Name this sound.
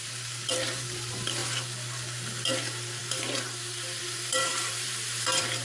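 stirring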